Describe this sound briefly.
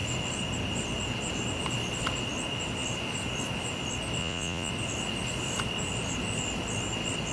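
Night insect chorus of crickets: a steady high-pitched trill without a break.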